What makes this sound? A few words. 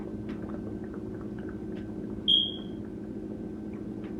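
drinking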